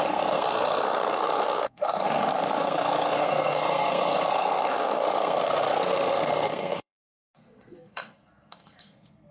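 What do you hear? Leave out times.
Electric hand mixer with twin wire beaters running steadily, whipping buttercream frosting in a bowl.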